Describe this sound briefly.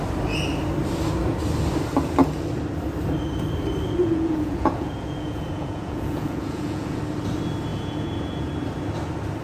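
Kawasaki R62 subway car (Bombardier groupswitch propulsion, GE 1257E1 motors) running on the rails with a steady rumble.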